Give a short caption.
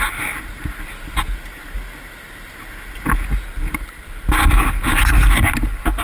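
Kayak paddle splashing in the water over a faint steady wash of river current.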